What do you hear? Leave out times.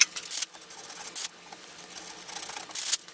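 Fine sandpaper rubbing on the copper commutator of an angle grinder's armature, taking the graphite deposit off the segments.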